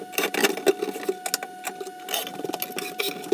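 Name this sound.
plywood panels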